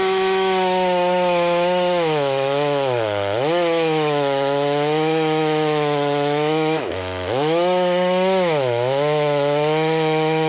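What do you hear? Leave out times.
Two-stroke chainsaw with a 36-inch bar running at full throttle as it cuts down through a stump.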